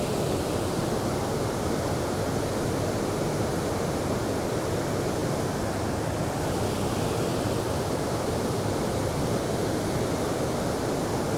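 Small mountain trout stream rushing steadily over boulders, a constant even rush of water.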